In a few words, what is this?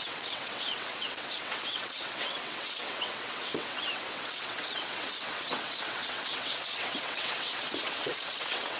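hedgehog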